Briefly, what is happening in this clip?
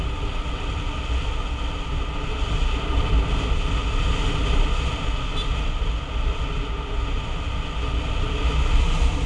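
Wind buffeting a helmet-mounted camera's microphone while riding a motor scooter, with the scooter's engine running steadily underneath.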